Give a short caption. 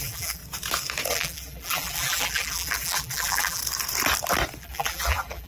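Plastic bubble wrap crinkling and crackling as it is handled and pulled off a graphics card, in irregular sharp crackles.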